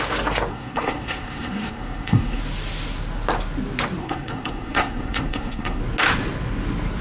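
Paper rustling and light clicks and taps as a folded sheet of paper is used to tip loose embossing glitter back into a small plastic pot, with a soft hiss of the powder sliding about two and a half seconds in. A sharp click about six seconds in is the loudest sound.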